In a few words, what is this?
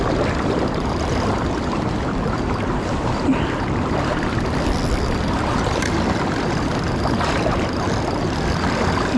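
river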